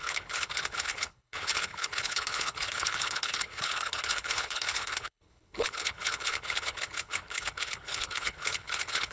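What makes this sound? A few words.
typewriter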